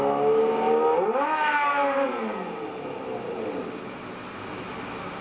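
Yamaha FZ600's four-cylinder engine running at a steady pitch, then revving up sharply about a second in and falling away over the next second as the throttle closes, then running on more quietly. It is heard from an old videotape played back through a TV.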